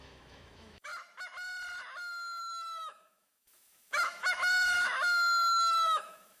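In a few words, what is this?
rooster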